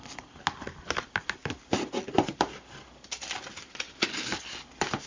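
Handling of a plastic Blu-ray case: irregular clicks and scratchy paper rustling as the printed insert is pulled out of the case.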